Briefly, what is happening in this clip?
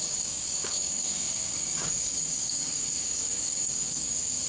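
A chorus of crickets chirring steadily.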